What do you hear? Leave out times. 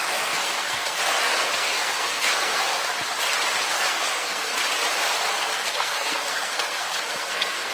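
Steady rush of water in a polar bear's pool, swelling now and then as the bear swims and shoves a floating blue plastic tank through it.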